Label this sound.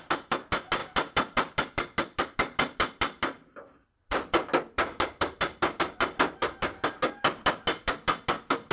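hammer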